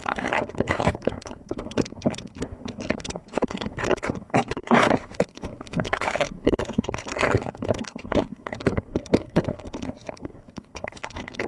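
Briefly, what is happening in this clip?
Norwegian elkhound moving through forest undergrowth, heard from a camera strapped to its body: irregular crackling, scraping and rustling of brush and twigs against the dog and the mount, with footfalls.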